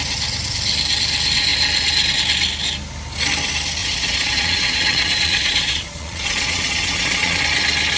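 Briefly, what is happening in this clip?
Long-handled turning tool cutting into a large green log spinning on a wood lathe: a continuous rasping shear as shavings tear off.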